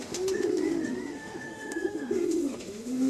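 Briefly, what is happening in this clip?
Racing pigeon cocks cooing, with many low, wavering coos overlapping one after another without a break.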